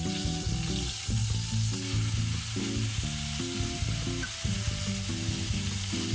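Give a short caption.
Minced garlic frying in hot olive oil in a nonstick wok, a steady sizzle with the scrape of wooden chopsticks stirring.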